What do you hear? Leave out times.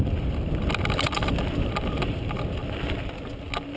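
Mountain bike rolling fast down a dirt trail: tyre noise on dirt and gravel with the rattles and knocks of the bike over bumps, under a rumble of wind on the camera microphone.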